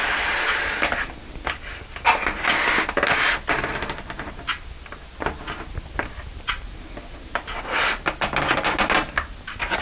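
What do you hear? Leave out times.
A replica prop gauntlet being handled and turned over on a newspaper-covered table: scattered clicks and knocks.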